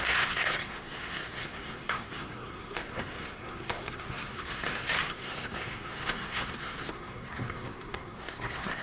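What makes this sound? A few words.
bubble wrap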